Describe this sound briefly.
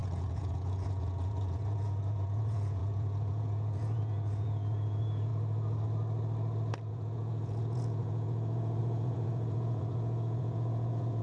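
Demolition-derby Chevy truck's LS1 V8 idling steadily through open exhaust stacks, heard loud from inside the stripped cab.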